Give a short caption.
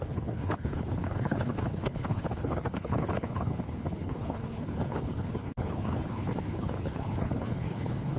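Metal repair work on an excavator wheel spindle.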